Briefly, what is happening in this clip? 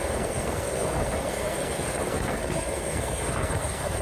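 Eurocopter Écureuil helicopter hovering low and descending to land, its rotor beat running steadily under a high turbine whine.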